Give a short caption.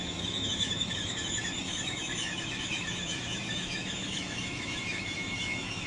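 Two ICE 4 high-speed trains at the platform, one arriving and one pulling out, with a steady low hum and high-pitched wheel squeal.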